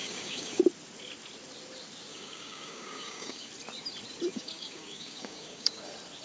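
Small songbirds chirping and singing over a faint steady background. There is one short, louder low sound about half a second in, and a softer one later.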